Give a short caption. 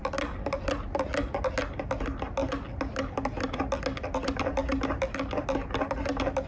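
A metal spoon stirring instant cappuccino in a glass mug, clinking rapidly and unevenly against the glass with a faint ring.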